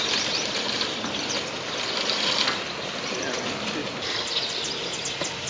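Outdoor ambience with small birds chirping faintly, and a run of quick high chirps near the end.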